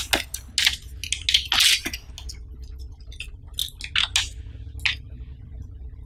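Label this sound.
plastic film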